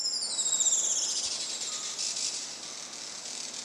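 Juan Fernandez Firecrown hummingbird calling: a high-pitched, rapid trill that opens with notes falling in pitch.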